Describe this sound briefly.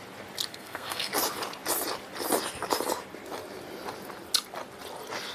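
Close-miked chewing and mouth sounds from eating a meal of smoked pork and rice by hand: irregular wet smacks and crunchy bites.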